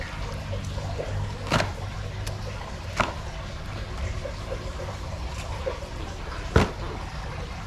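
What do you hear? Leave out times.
Fresh-caught fish handled on a tiled floor.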